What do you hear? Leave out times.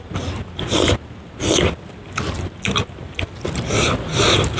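A man chewing and crunching mouthfuls of food, irregular crisp bites and wet mouth clicks picked up close by a clip-on microphone.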